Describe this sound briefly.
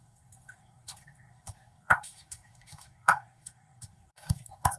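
Hand-held stone pestle pounding ginger on a ridged stone grinding slab (sil).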